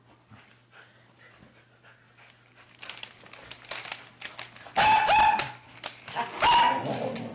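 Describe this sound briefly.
Dogs at play.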